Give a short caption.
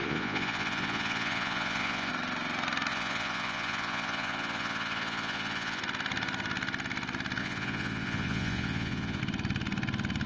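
Kubota ZT120 single-cylinder diesel engines of two-wheel walking tractors running steadily while hauling loaded trailers.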